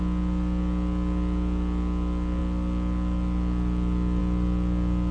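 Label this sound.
mains hum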